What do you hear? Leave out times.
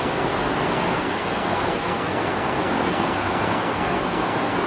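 A steady, loud rushing noise that holds at one level, with no distinct events.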